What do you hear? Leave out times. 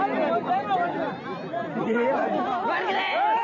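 Dense crowd chatter: many voices talking and calling out at once, overlapping.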